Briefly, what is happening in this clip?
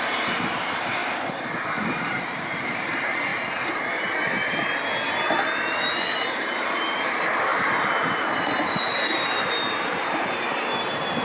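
ATR 72 turboprop's two engines and propellers rolling out on the runway after landing.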